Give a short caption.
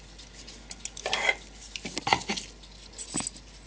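Brass parts of a clock movement clicking and clinking as they are handled and lifted out during disassembly: scattered light clicks.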